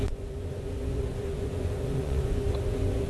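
Steady low machinery hum with a held tone, and a single sharp metallic click about three quarters of half a second in, as a hex key is turned in the pilot valve's nut on the purifier bowl.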